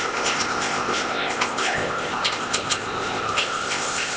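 Metal spatula clinking and scraping on a flat griddle several times, over a steady hiss of frying and background noise.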